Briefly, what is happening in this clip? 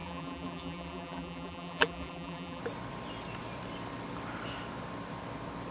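A steady, high-pitched insect trill, pulsing rapidly, over a faint outdoor background.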